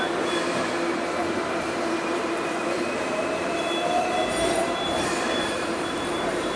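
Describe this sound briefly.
Hong Kong double-decker electric tram running along the street, heard from its upper deck.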